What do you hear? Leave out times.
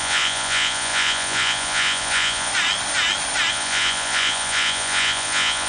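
C-frame pipe bevelling machine running on a tube end, its electric drill-type motor turning the cutter head. It makes a steady high whine that wavers evenly.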